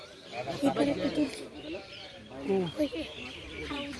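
Voices of several people talking, loudest about a second in and again near three seconds in.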